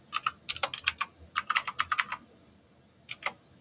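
Typing on a computer keyboard: a quick run of keystrokes for about two seconds, then a pause and a couple of final key presses near the end.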